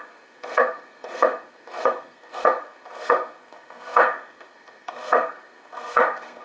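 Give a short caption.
Kitchen knife chopping an onion on a wooden cutting board, dicing it small, each stroke ending in a knock of the blade on the board.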